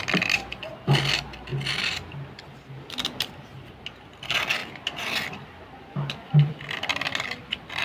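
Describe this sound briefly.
Metal blade scraping along a slate pencil in short, repeated strokes, shaving off its stained outer surface, with brief pauses between runs of strokes.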